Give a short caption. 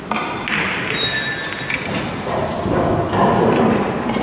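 Large billiard hall ambience: scattered knocks and thuds with short ringing clacks of carom balls and cues from nearby tables, over a murmur of voices.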